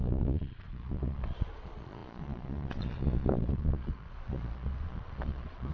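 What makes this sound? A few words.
wind noise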